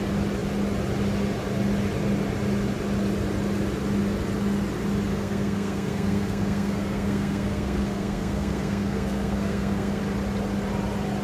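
Aquarium filter pump running with a steady low electric hum and a faint hiss.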